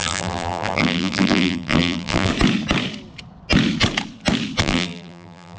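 A volley of shotgun fire from several hunters: about a dozen sharp shots in quick, overlapping succession, starting about a second in and ending about five seconds in.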